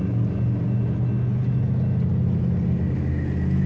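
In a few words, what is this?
engine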